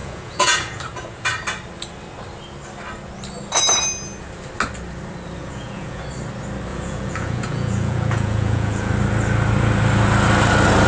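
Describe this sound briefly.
A metal spoon clinks sharply against a glass bowl several times.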